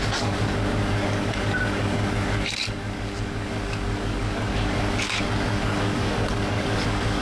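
Steady electrical hum of grow-room lamps and fans, a low mains buzz, with a few short sharp clicks, the loudest about three seconds in and again about five seconds in.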